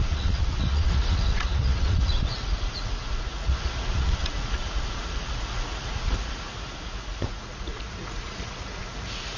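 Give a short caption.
Wind buffeting the microphone in loud gusts of low rumble, with a few handling knocks and rustles.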